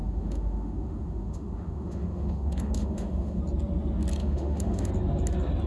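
Handling noise from a Majorette die-cast miniature car being turned in the hand: scattered light clicks, more of them in the second half, over a low steady rumble.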